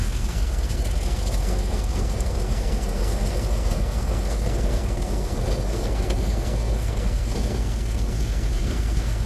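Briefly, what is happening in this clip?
1987 Chevrolet K10 pickup's engine idling steadily, running after its blown head gaskets were replaced.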